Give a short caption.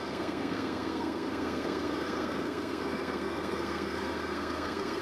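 Caterpillar 637 wheel tractor scrapers' twin diesel engines running steadily, the engine note drifting slowly up and down in pitch.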